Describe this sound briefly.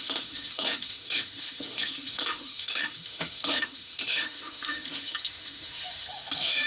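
Metal spatula scraping and knocking against a wok as cubed vegetables fry in hot oil, over a steady sizzle.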